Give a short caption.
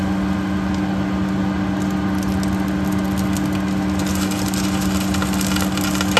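Rolled pork belly skin sizzling and crackling as hot oil is poured over it, with scattered sharp pops as the skin blisters and puffs up crisp. A steady low hum runs underneath.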